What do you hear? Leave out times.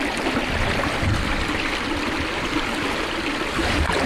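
Steady rush of running water, with a few faint knocks.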